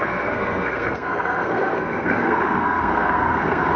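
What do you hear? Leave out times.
Electric ring (side-channel) air blower for aeration running steadily under power.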